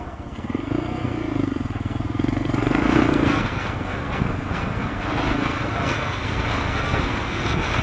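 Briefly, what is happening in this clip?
Onboard sound of a racing vehicle's engine on a dirt track, pulling hard several times and easing off between pulls.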